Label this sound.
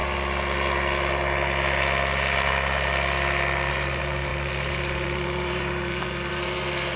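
ultralight aircraft engine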